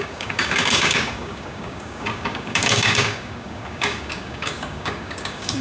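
Floor jack with a wooden engine cradle on top being positioned by its long handle: light metallic clicks and clacks from the jack's handle and casters, in a few short clusters.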